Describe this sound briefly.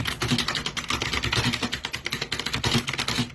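Fast touch-typing at about 84 words per minute on a STOGA mechanical keyboard with round typewriter-style keycaps.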